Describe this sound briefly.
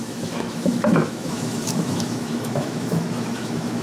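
Kitchen work at a sink: water running over a steady hum, with irregular clinks and knocks of dishes and utensils.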